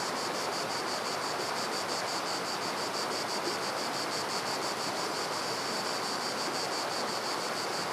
Civita, Province of Cosenza, Italy - Raganello gorges, Summer
Recorded with Zoom H2N, MS.